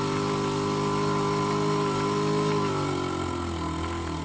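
Small model steam engine running fast on steam from a steam cleaner: a steady buzzing hum over a hiss of steam. The pitch and level sag a little near the end as it slows.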